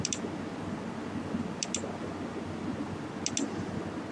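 Computer mouse clicking three times, evenly about every second and a half, each click a quick double tick, over faint room tone.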